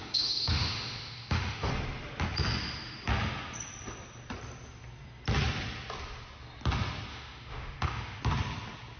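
Basketballs bouncing on a hardwood gym floor: about a dozen sharp, irregular thuds, each ringing on through the hall. A few short, high squeaks from sneakers on the court come in between.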